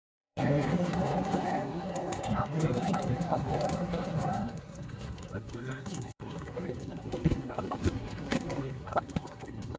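Voices over street traffic noise heard from an open rickshaw in motion. The sound is broken by abrupt edit cuts: silence in the first moment, and a brief dropout a little past halfway.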